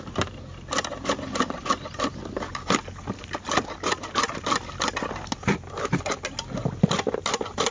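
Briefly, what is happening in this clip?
Raw green mangoes being chopped into pickle pieces on large curved cutting blades.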